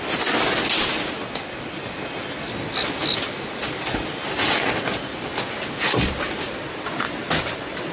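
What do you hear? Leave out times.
A machete chopping and trimming a green bamboo pole: sharp knocks and clicks in irregular clusters.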